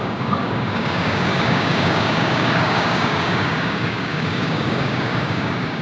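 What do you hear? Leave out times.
Small clicks, clatters and rattles of camping cookware and gear being handled while coffee is made.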